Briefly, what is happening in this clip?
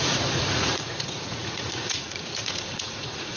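Small wood fire of hardwood and pine kindling catching on a grill grate.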